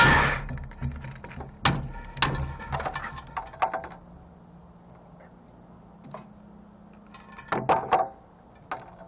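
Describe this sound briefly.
Claw hammer striking the glass neck of a CRT monitor's picture tube, breaking it to free the copper deflection yoke.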